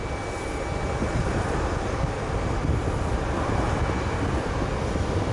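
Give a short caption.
Boeing 737 MAX 8-200 jet airliner's CFM LEAP-1B engines on landing.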